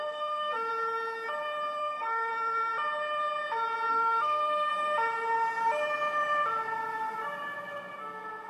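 Emergency vehicle's two-tone siren sounding loudly, alternating a high and a low note about every three quarters of a second. The pitch of both notes drops slightly in the last couple of seconds.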